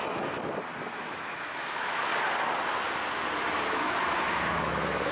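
Cars driving past one after another, with engine and tyre noise. It dips slightly about a second in, then builds again as the next car comes by.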